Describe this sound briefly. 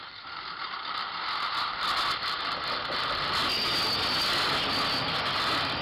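Taiwan Railway DR1000 diesel multiple unit passing at close range after leaving a tunnel.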